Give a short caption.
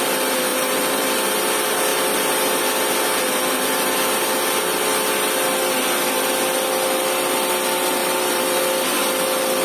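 Electric mixer grinder running at full speed, grinding henna leaves with tamarind and water in its steel jar: a loud, steady motor whine.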